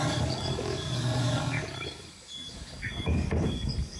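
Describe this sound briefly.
Jaguar growling and roaring in long, rough snarls.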